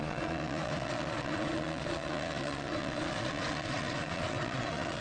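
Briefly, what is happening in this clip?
Claas Jaguar 950 forage harvester chopping maize: its engine and chopping gear run steadily under full load, with several held whining tones over a heavy rumble.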